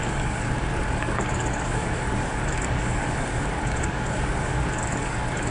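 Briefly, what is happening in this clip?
Steady electrical hiss and low hum with a faint thin whine, and a faint intermittent high-pitched chirping pattern.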